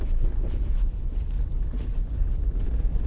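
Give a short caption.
Vehicle driving over a rough, potholed road, heard from on board: a steady low rumble of engine and tyres with scattered short knocks from the uneven surface.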